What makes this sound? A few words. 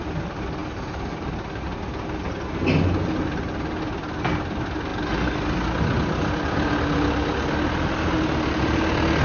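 dump truck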